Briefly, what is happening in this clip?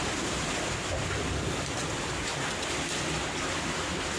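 Sea water washing and surging through the gaps between concrete breakwater blocks, a steady rushing noise, with some wind on the microphone.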